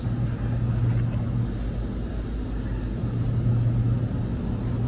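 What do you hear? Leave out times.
Steady low hum of a supermarket refrigerated display case.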